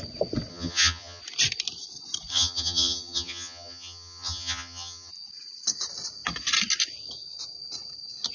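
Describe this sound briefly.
Bamboo slats and poles being handled for a fence: scattered sharp knocks and clicks of bamboo on bamboo, with scraping and rubbing as slats are set and tied. The knocks are frequent and loud in the first part.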